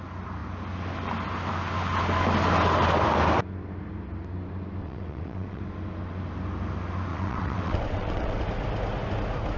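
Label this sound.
truck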